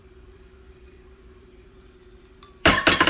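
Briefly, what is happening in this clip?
A faint steady hum.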